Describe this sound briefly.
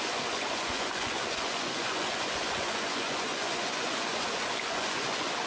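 Small waterfall, two thin streams pouring over mossy rock and splashing into a shallow rocky pool, a steady rush of falling water.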